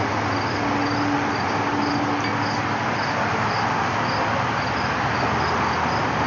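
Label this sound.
insects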